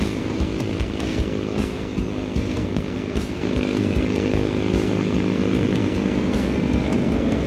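Automatic motor scooter's small engine running steadily while riding along, a little louder from about three and a half seconds in.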